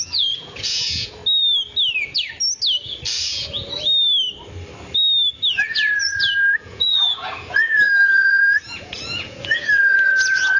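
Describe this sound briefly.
Oriental magpie-robin (kacer) singing loudly.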